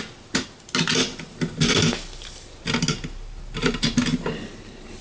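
CPU socket retention lever and metal load plate being unlatched and lifted: a string of light metallic clicks and clatters, most in the first two seconds, thinning out after about four seconds.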